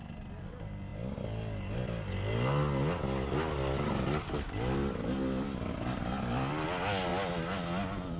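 Enduro dirt bike engine revving up and down over and over, the throttle worked in repeated bursts as the bike climbs a steep, rocky slope.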